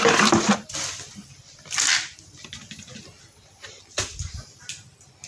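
A plastic cup scooping and scraping dry powdered pig feed in a plastic bucket: a rustling scrape in the first second, another about two seconds in, then a single knock.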